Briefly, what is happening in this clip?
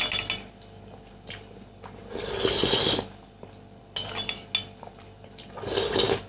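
Metal spoon clinking against a ceramic soup bowl, with wet slurping sips of soup.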